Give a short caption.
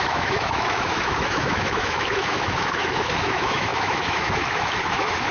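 Shallow creek running over stones in a small riffle.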